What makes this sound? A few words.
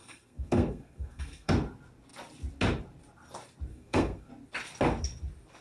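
sledgehammer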